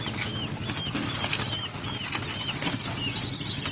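Long-tailed shrike (cendet) nestlings begging: repeated short chirps, then from just under two seconds in a run of higher calls, about four a second, falling slightly in pitch. Light clicks and rustles of the grass nest being handled come through under the calls.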